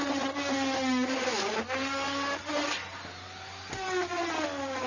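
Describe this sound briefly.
Electric router cutting into wood: the motor's whine sags in pitch as the bit takes load in the wood and climbs back as it frees, over and over in several passes.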